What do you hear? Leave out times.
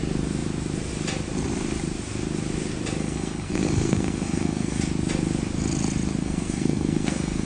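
Tabby cat purring steadily while being stroked.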